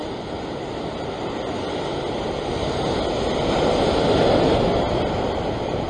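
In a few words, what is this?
ocean surf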